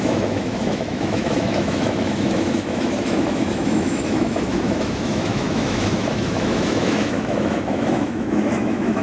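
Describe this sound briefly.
Freight train of flatcars loaded with pipe rolling past, a steady rumble of wheels on the rails.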